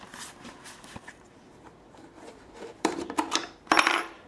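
Pin being worked out of a brass door hinge on a plywood board: faint rubbing at first, then a cluster of sharp metallic clicks and scrapes about three seconds in.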